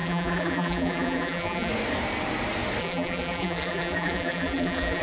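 Vacuum cleaner running steadily, a whining motor over a rushing airflow, its pitch dipping and rising slightly a couple of times.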